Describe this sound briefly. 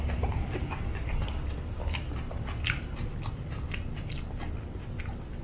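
Close-up chewing of a mouthful of toasted flour-tortilla burrito, with many small wet clicks and smacks of the mouth scattered throughout. A low steady hum runs underneath.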